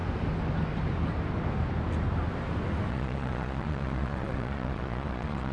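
Steady rushing noise of a bicycle in motion: wind on the microphone over a low tyre rumble, without a break.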